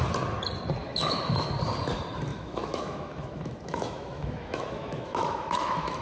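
Pickleball rally in doubles play: sharp pops of paddles striking the hollow plastic ball, with the ball bouncing on the hardwood court, about nine hits in irregular rhythm, several leaving a brief ringing tone.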